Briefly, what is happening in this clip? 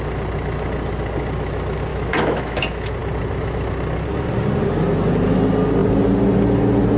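Tractor running with a Rhino TS10 flex-wing rotary cutter behind it.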